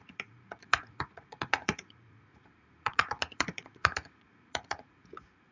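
Typing on a computer keyboard: two quick runs of keystrokes with a short pause about two seconds in.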